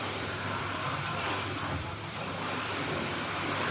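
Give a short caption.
Water sloshing in an indoor swimming pool over a steady low hum.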